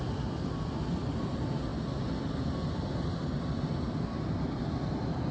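Hot air balloon's propane burner firing in one long, steady blast as the balloon climbs.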